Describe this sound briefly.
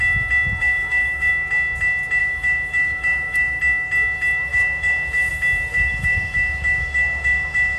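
A Metra commuter train approaches and passes.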